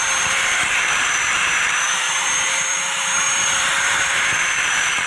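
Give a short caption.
Electric angle grinder spinning up and grinding the inner surface of a worn motorcycle brake drum, with sparks flying. It gives a loud, steady whine over scraping metal, and the pitch sags slightly and recovers several times as the disc is pressed in.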